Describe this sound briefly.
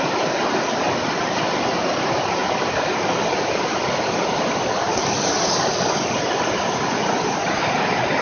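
Water rushing over a rocky cascade: a steady full rush of white water.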